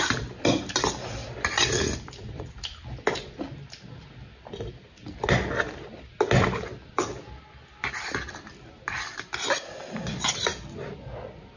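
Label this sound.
cutlery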